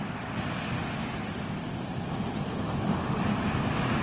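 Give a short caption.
Ocean surf breaking.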